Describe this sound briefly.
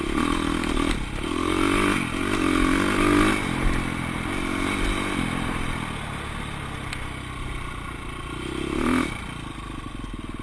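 Off-road dirt bike engine heard from on the bike, revving up and falling off again over and over as it is ridden along a twisting trail, with occasional knocks and rattles.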